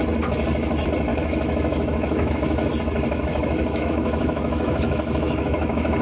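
Fishing boat's engine running steadily while the net is hauled aboard.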